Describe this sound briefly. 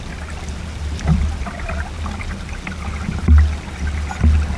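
Small waves lapping and slapping against a kayak's hull as it sails slowly, with irregular sharp slaps, a few of them much louder.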